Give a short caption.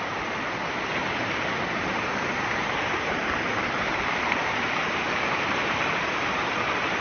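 Water rushing and splashing down the shallow rock cascades of a waterfall, heard up close as a steady, loud rush.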